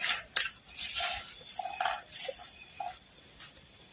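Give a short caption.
Metal spoon clinking and scraping against a ceramic plate as it scoops into a pile of crisp fried worms and mole crickets: scattered clinks and short scrapes.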